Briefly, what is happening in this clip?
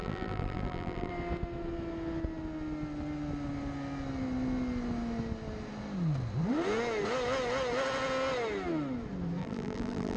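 Sport motorcycle engine at highway speed, its pitch falling and rising with the throttle.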